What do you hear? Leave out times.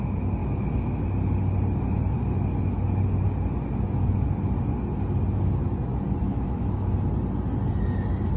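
Steady rumble of a JR Yamanote Line commuter train running, heard from inside the passenger car, with a low hum and a faint high whine through most of it.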